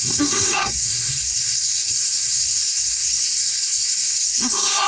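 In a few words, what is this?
goat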